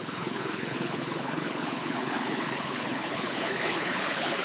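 Steady outdoor background noise: an even rushing hiss with no distinct events.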